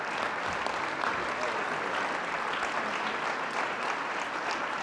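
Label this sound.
applause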